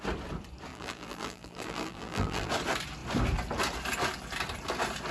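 Dry pasta poured from a plastic bag into a metal pot, the pieces rattling and pattering against the pot, with one sharper knock about three seconds in.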